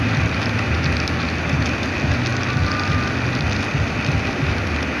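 HO-scale model freight train rolling along the track: a steady rumble and rattle of the wheels on the rails, with the hum of the locomotive's motor.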